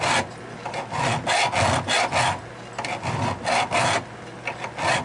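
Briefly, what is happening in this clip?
Flat hand file rasping back and forth across a thin stainless steel sheet clamped in a vise, filing down the raised dimple punched into the sheet.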